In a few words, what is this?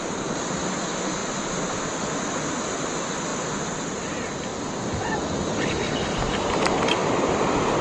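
river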